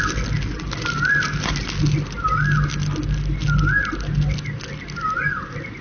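Light clicking and tapping of a stone-chip bead bracelet and its metal toggle clasp being handled. Under it, a short whistled call that rises and then falls repeats about every second and a quarter.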